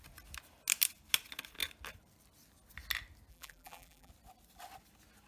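Handling noises: clicks, scrapes and rustles from a gloved hand on a cardboard oil-filter box and a plastic oil bottle, with the bottle's screw cap twisted off in the second half.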